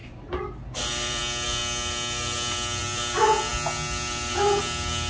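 A small electric motor runs with a steady, even hum for about five seconds, starting about half a second in and cutting off suddenly near the end.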